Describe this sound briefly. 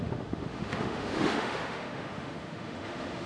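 Small sea waves breaking and washing up over a pebble beach.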